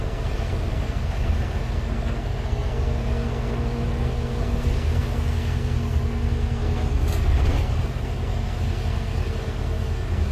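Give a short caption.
Interior sound of an Irisbus Citelis city bus on the move, its Iveco Cursor 8 six-cylinder diesel and Voith automatic gearbox.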